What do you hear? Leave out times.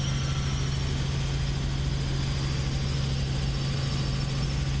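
Robinson R44 Raven II helicopter in steady cruise, heard from inside the cabin: its six-cylinder Lycoming piston engine and rotors make a constant low drone with a faint steady high tone over it.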